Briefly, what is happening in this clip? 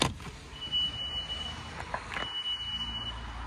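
WashTec SoftCare² Takt car wash machinery running with a steady low rumble.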